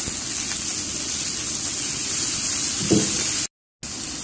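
Chopped onion and tomato sizzling in hot oil in a frying pan while being stirred with a spatula: a steady high hiss. It cuts out for a moment about three-quarters through, then resumes.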